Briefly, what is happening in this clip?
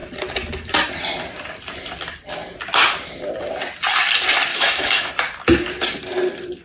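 Handling noises of a plastic drink bottle and a paper card: scattered clicks and rustles.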